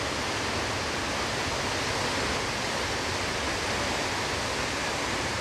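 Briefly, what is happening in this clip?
Steady, unbroken rushing roar of a tall mountain waterfall crashing down onto rocks.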